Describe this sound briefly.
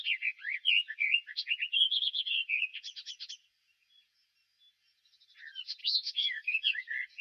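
Garden warbler singing: four long phrases of rapid, rich warbling, with short pauses between them.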